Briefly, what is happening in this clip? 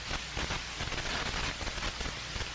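Soundtrack noise of an old film: steady hiss with scattered crackles and a low hum.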